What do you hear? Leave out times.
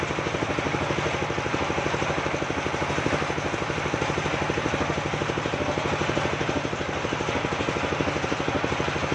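Engine-driven mobile circular sawmill running steadily, its large circular blade ripping waru wood into boards.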